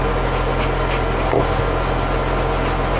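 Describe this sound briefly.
Soft, repeated scratching of a felt marker being stroked back and forth over brown paper, over a steady low hum.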